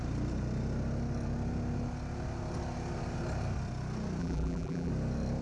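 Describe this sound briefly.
ATV engine running close by, steady throughout, its pitch shifting a little as the throttle changes.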